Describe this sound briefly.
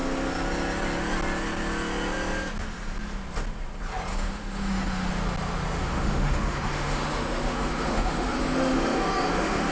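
Shelby GT350's V8 engine under hard acceleration on track, heard from inside the car.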